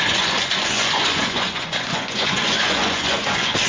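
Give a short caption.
Medicine ball repeatedly hitting a hanging heavy bag.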